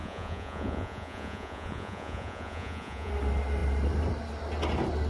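Diesel engines of heavy earthmoving machinery running with a low rumble that grows louder about three seconds in. A short clank comes near the end.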